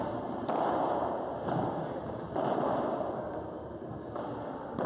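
Padel rally: about four sharp pops of the ball being struck by rackets and bouncing off the court, each echoing around a large hall.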